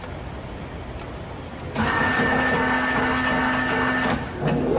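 A 1987 LeBlond Makino Regal engine lathe's headstock drive starts up about two seconds in with a sudden, steady mechanical whine. It drops off briefly a little past four seconds, then starts again, rising in pitch as the spindle runs up to a new speed.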